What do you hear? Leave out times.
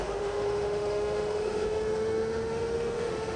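The 1996 Acura NSX's stock 3.0-litre V6 running hard, heard from inside the cabin on track. Its engine note climbs under throttle several times and drops away in between under braking, over steady road and wind noise.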